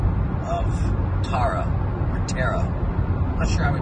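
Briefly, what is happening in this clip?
Steady road and engine rumble inside a moving car's cabin at motorway speed.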